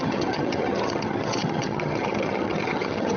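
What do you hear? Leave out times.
Hands handling and sorting paper backing cards with metal pin backs into a plastic crate. Light rustling runs under many small, irregular clicks and ticks.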